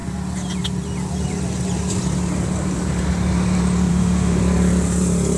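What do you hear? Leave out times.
Motor vehicle engine running with a steady hum that grows louder as it approaches.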